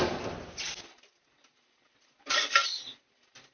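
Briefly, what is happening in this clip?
Dishes and utensils clattering at a kitchen sink, picked up by a security camera's microphone.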